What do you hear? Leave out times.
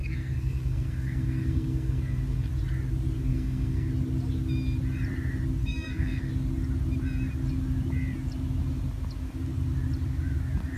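Open-field ambience.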